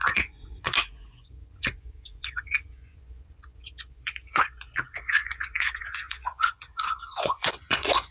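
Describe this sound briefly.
Hands working slime and handling small plastic slime jars and their lids: sticky, crackly squishing noises with many scattered sharp clicks.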